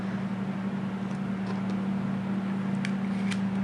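A steady low background hum, with a few faint light ticks in the second half as a plastic embossing folder with cardstock inside is handled.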